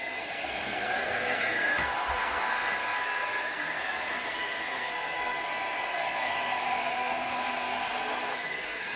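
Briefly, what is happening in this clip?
Steady rush of air from an electric blower motor, such as a hair dryer, running continuously with a steady high whine over it.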